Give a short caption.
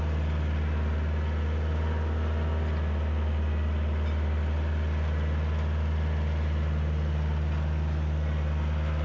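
Kioti DK40se compact tractor's diesel engine running at a steady speed while it works the loader-mounted root rake through the soil. A deep, even drone.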